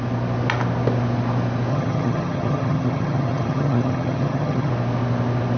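Steady low electrical hum of running machinery in the background, with one small click about three-quarters of a second in.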